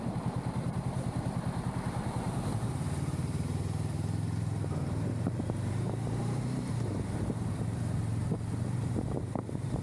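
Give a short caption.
Honda Rebel 500 parallel-twin engine heard from the rider's seat, running at a steady low beat while stopped in traffic.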